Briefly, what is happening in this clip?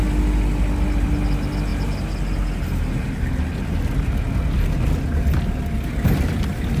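Vehicle engine and road rumble heard from aboard while driving, heavy in the lows, with an engine note that shifts in pitch.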